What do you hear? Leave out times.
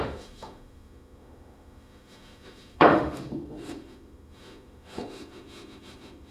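Thin plywood piece knocking against a plywood boat hull as it is handled and set in place: three sharp wooden knocks.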